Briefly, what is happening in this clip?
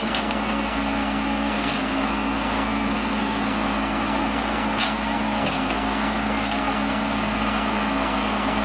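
Case 580L Turbo backhoe loader's turbocharged four-cylinder diesel running steadily at working revs while the backhoe digs, with scattered clanks and knocks from the bucket and boom.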